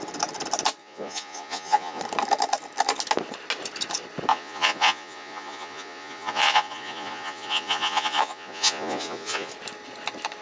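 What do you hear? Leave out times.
Irregular metallic clinks, taps and rattles of hand-handled parts as a 3018 CNC's Y axis is taken apart: steel guide rods, the threaded lead screw, screws and hex keys knocking together and against the aluminium frame. A faint steady tone runs underneath.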